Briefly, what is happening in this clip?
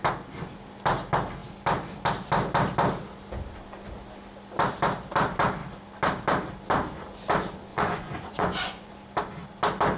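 Chalk tapping against a blackboard while an equation is written: quick, irregular clicks in clusters.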